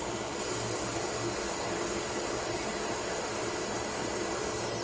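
Hot air rework station blowing a steady hiss of hot air onto a NAND chip, reflowing the solder beneath it so the chip settles into position on the phone's logic board.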